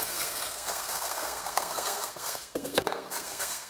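Aluminium foil crinkling and rustling as it is pressed and folded into a baking tray, with a sharp click about three seconds in.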